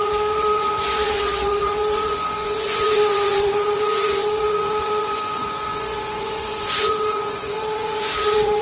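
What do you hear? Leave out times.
Canister wet-vacuum cleaning machine running with a steady motor whine.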